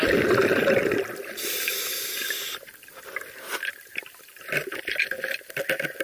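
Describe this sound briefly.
Scuba diving regulator heard underwater.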